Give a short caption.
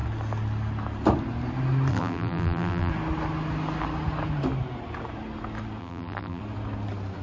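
Diesel engine of a Mack LR rear-loader garbage truck running.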